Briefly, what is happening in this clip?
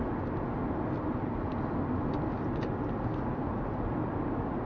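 Steady in-cabin road and engine noise of a Ford Panther-platform sedan cruising at about 40 mph: a low tyre rumble and the engine at light load, with no change in pitch.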